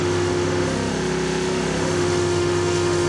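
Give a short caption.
Mud-racing pickup truck's engine running loud and steady through an upright exhaust stack, its revs swelling up briefly a few times as the truck sits stuck in the mud pit.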